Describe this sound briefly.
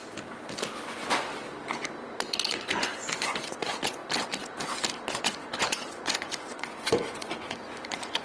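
Rapid, uneven clicking of a ratchet driving a hex-bit screw into a rifle's plastic forend, with small knocks of the tool and stock being handled. The screw is being run up tight, biting into the plastic.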